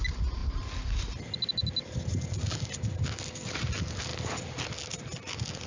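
A metal detector pinpointer beeping in rapid pulses at the start and again briefly about one and a half seconds in, as it homes in on a target close to the surface. Then a hand digger cuts into dry turf with a run of crunching, tearing sounds.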